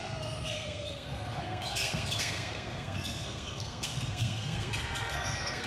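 Basketball game in a gym: a ball bouncing on the court with short high squeaks and background voices, in an echoing hall.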